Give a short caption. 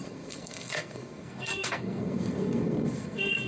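Kitchen knife chopping gourd leaves on a wooden cutting board: a few sharp knocks of the blade, some with a short metallic ring.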